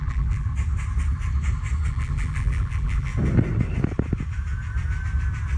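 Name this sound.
model train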